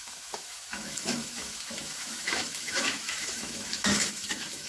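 Sliced garlic, shallots and lemongrass sizzling in hot oil in a wok while a spatula stirs and scrapes them, the aromatics being sautéed until fragrant. The stirring starts about a second in, with one sharp knock of the spatula against the wok about four seconds in.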